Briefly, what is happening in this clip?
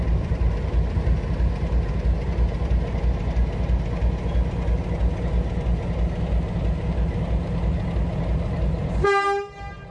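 NSW 48 class diesel-electric locomotive passing at low speed, its diesel engine running with a steady low, pulsing throb that grows louder as it draws near.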